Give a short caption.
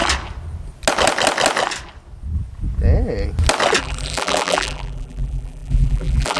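Semi-automatic pistol fired in quick strings of sharp shots.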